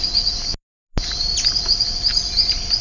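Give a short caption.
Dense insect chorus of crickets or cicadas, a steady high-pitched buzz, over a fainter, lower steady hum, with scattered faint bird chirps and small ticks.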